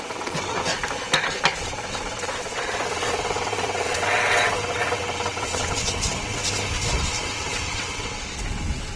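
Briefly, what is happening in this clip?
Electric rotisserie motor turning a whole bull carcass on a heavy steel spit: a steady low hum with intermittent clicks and rattles from the turning spit. Liquid splashes and drips as the meat is basted with a wet herb bundle dipped from a metal pot.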